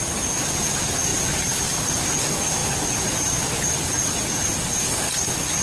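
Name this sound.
raccoon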